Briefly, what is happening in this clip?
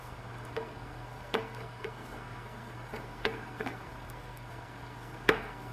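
Turquoise plastic knitting needles clicking against each other as stitches are bound off: about eight sharp, uneven clicks.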